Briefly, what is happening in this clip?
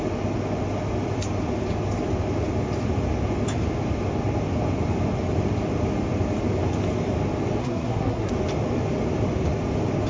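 Train running noise heard from inside the passenger car as it pulls out of a station and picks up speed: a steady rumble of wheels and traction equipment with a low hum and a few sharp clicks.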